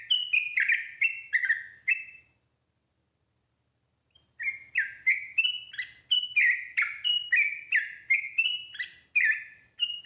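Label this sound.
bulbul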